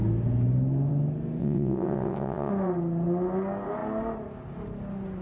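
Modified Nissan 370Z's 3.7-litre V6, breathing through high-flow cats and a GTHaus Meisterschaft axle-back exhaust, heard from inside the cabin under way. The revs climb for about two seconds, ease and climb again, then fall away, with a short sharp blip of revs near the end.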